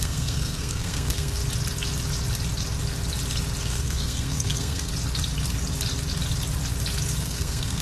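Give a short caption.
Fish pieces frying in oil in a stainless steel pan on a gas stove: a steady sizzle with scattered small crackles, over a steady low rumble.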